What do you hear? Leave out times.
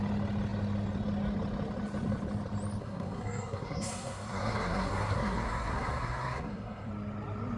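Diesel engine of an articulated Karosa city bus running at close range, a steady low drone.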